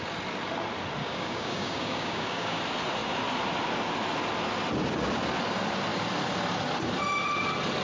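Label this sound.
ambient noise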